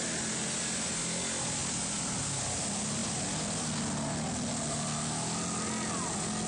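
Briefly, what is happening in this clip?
Several ATV engines running and revving hard through a mud bog, their pitch rising and falling as the quads race.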